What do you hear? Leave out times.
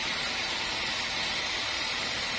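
Large sawmill band saw running and ripping its blade lengthwise through a thick old teak beam: a steady hiss with a high whine, even throughout.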